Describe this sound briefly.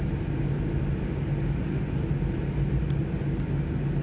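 Airbus A320's CFM56-5B engines idling as the jet taxis after landing, heard from inside the cabin over the wing: a steady low hum over a rumble.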